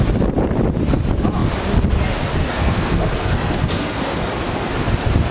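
Wind buffeting the microphone over the steady wash of rough sea surf breaking against rocks.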